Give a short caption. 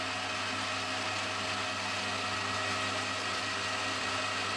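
Metal lathe running steadily, its spindle turning an aluminium workpiece as the tool takes a cut. The sound is a continuous mechanical hum with several steady whining tones.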